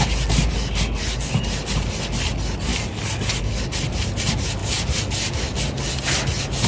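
Sandpaper on a small hand sanding block rubbing back and forth over primer on a car door, in quick faint strokes about four or five a second. The primer layers are being feathered out around a filled door ding.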